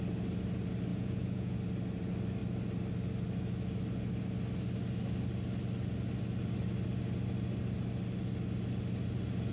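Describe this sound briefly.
Antonov An-2's nine-cylinder radial engine and propeller droning steadily in flight, heard from inside the cabin.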